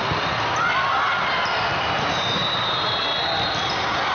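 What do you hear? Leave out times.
Volleyball being struck in a rally.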